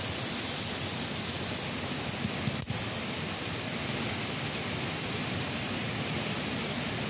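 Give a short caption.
Waterfall rushing in a steady, unbroken hiss.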